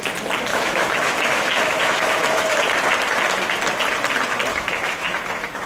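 Audience applauding, swelling to a peak and then dying away near the end.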